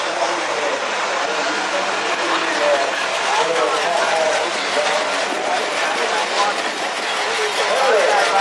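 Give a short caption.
Chatter of many people in an outdoor crowd, with a car's engine running as it rolls slowly past.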